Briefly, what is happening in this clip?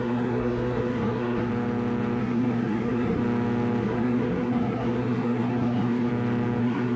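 Ultralight aircraft's engine and propeller running steadily in cruising flight, heard from the open cockpit.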